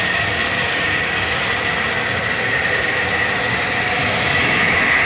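A machine running steadily, with a constant high-pitched whine.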